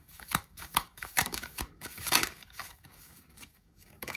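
Tarot cards being handled and drawn from the deck: a quick run of sharp taps and snaps over the first two and a half seconds, then quieter, with one more tap near the end.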